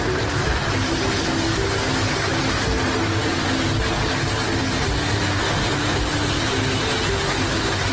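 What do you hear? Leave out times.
Onion-tomato masala sizzling steadily in a hot nonstick pan as it is stirred with a wooden spatula, frying down with splashes of water added a little at a time.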